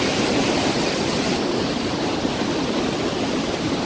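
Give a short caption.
Swollen, muddy creek in flood after heavy rain, its water rushing and churning through rapids in a steady, unbroken rush.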